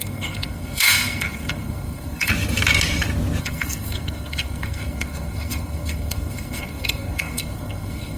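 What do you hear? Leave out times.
Small clicks and taps from handling a 1969 Chevrolet Camaro SS toy model car.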